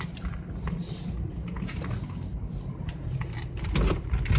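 Low steady rumble of a car driving over a snow-covered, unploughed road, heard from inside the cabin, with scattered light clicks and two heavier knocks about four seconds in.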